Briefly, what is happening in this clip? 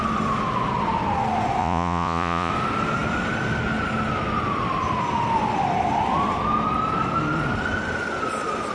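Busy city street traffic with a heavy engine running.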